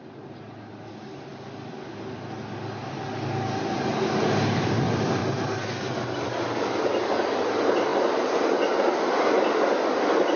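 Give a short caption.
Amtrak passenger train of stainless-steel Amfleet coaches passing close by at speed.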